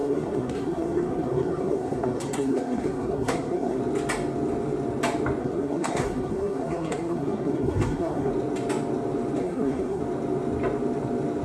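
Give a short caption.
Beko WDC7523002W washer-dryer running its drying cycle, a steady hum of the motor and fan as the drum tumbles the load.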